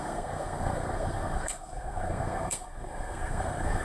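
Computer mouse button clicking as a piece is picked and placed in the software: three short, sharp clicks about a second apart, over a low steady room hum.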